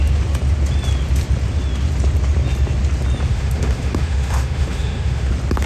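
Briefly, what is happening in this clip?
Wet woodland ambience: a small bird chirping faintly.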